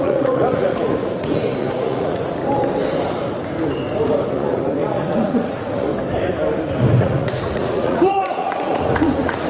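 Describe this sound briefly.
Table tennis balls clicking off bats and tables, many short irregular hits from several tables at once, over steady indistinct chatter in a large sports hall.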